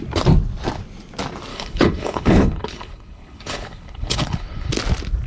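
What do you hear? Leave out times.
Footsteps crunching on gravel.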